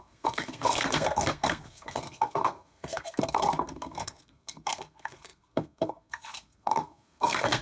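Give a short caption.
Plastic sport-stacking cups being rapidly stacked and unstacked: quick runs of clattering clicks as the cups nest and slide, broken by short pauses between sequences. The stacker says these cups make the right sound.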